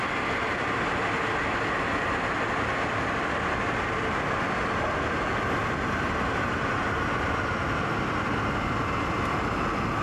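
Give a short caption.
Boeing 787-10's Rolls-Royce Trent 1000 jet engines winding down after shutdown at the gate: a steady rushing noise with whines that slowly fall in pitch.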